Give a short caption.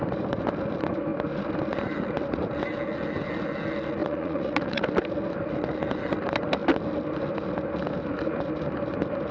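Wind buffeting the microphone of a bike-mounted action camera, with road tyre noise from a road bicycle riding at about 24 mph. A steady hum runs under the crackle.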